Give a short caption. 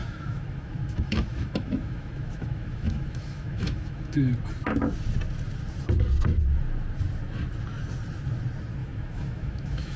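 Laminated particleboard drawer panels being handled and fitted together by hand: irregular knocks, taps and light scrapes of board on board and on the workbench.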